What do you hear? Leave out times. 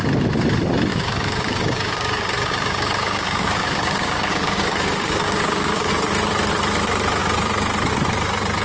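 Sonalika DI 740 tractor's diesel engine running steadily as the tractor drives through mud.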